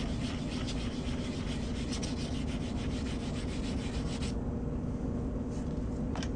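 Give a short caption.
Steady abrasive rubbing, like hand sanding, in two long spells.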